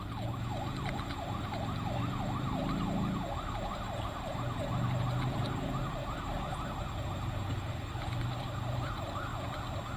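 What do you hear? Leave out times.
Police car siren sounding continuously in a rapid rising-and-falling warble over the noise of traffic.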